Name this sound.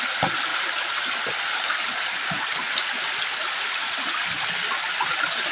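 waterfall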